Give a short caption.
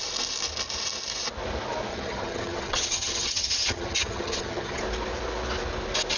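TIG welding arc crackling and hissing as filler rod is fed into a steel tube joint. It comes in three spells.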